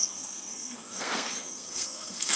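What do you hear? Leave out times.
Crickets chirping steadily in the background while a small knife cuts through pineapple rind.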